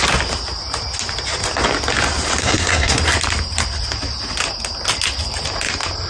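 Plastic zipper bag crinkling faintly as hands hold it open and pull a cracked egg apart over it, with scattered small clicks and ticks.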